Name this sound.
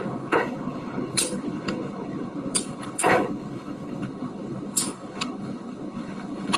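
scissors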